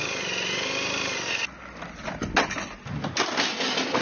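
An electric drill running steadily on a socket on the variator nut of a scooter's open belt drive, with a thin whine that rises slightly just before it stops about one and a half seconds in. Then come a few sharp knocks and thuds, the loudest about two and a half seconds in.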